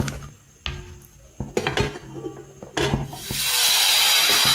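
A ladle knocks and scrapes a few times in a bowl of crepe batter, then batter poured onto a hot pan sizzles: a steady hiss that builds about three seconds in and holds.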